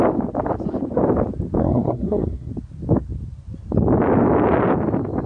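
Wind buffeting the microphone in irregular gusts, with a longer, stronger gust about three and a half seconds in.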